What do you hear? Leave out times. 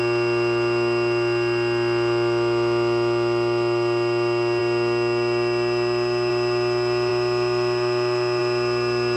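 Electric motor and propeller of an Eagle II RC trainer running steadily, heard from a camera on the plane: a steady hum with a whine above it.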